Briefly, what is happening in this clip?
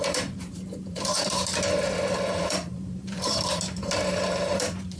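Rotary telephone dial being turned and spinning back again and again: a run of clicks and whirring.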